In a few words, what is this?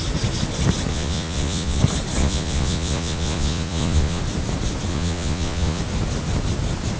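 hands rubbing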